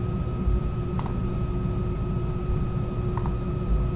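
Computer mouse clicking: a quick double click about a second in and another past three seconds, over a faint steady electrical hum.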